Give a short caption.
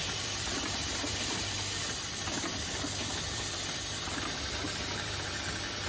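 Automatic pneumatic hinge assembly machine running: a steady hiss of compressed air from its cylinders and valves, with constant fast clicking and clattering of actuators and parts, over a low hum that is stronger in the first part.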